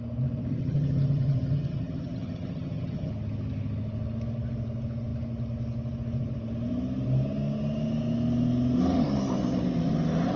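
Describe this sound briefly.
Drag race car engine accelerating hard, its pitch climbing and dropping sharply at two upshifts.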